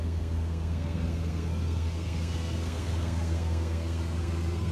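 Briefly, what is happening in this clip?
Single-engine Cessna's piston engine and propeller droning steadily in flight, heard inside the cabin as a loud, even low hum.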